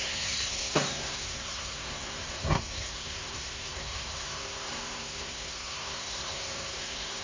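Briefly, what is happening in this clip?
Disinfectant sprayer hissing steadily.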